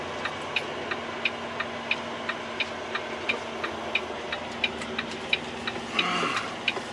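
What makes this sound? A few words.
turn signal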